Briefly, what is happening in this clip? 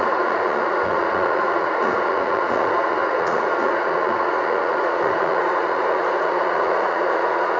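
Gauge 1 model train rolling along the track.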